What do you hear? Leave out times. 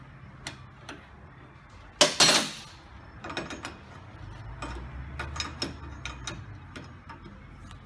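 Metal clinks and knocks from a spanner working a reusable hydraulic hose fitting clamped in a bench vise, as the fitting is tightened fully onto the hose. The sharp knocks are scattered.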